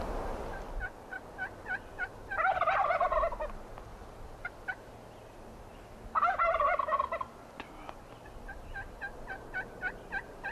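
Merriam's wild turkey gobbler gobbling twice from its roost tree, about four seconds apart. Between and after the gobbles, runs of short, quick yelps from a hen turkey call answer him.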